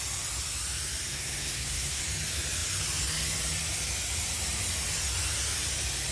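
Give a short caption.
Gravity-feed air spray gun hissing steadily as it mists activator over hydrographic film on the water.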